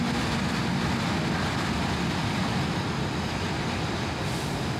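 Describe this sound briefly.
Freight train of cement tank wagons rolling past at close range: a steady noise of steel wheels on the rails with a few sharp clacks.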